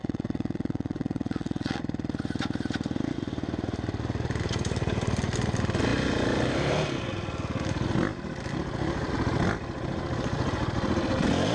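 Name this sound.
dirt bike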